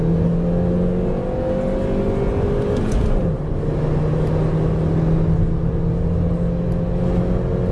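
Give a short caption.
Ford Focus MK2 1.6-litre four-cylinder petrol engine heard from inside the cabin under hard acceleration.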